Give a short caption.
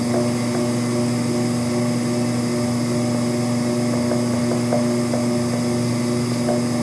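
Electric pottery wheel's motor running at high speed with a steady hum, loaded by a lump of wet clay being centered.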